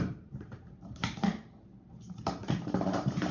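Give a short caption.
Blue Speed Stacks sport-stacking cups being rapidly stacked up and down on a stacking mat: fast runs of hollow plastic clicks and clatters as the cups are set down, nested and slid together, repeated with short pauses between runs.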